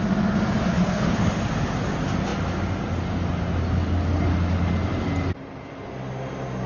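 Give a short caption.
Diesel engines of tour buses pulling round a tight bend at close range: a steady low drone.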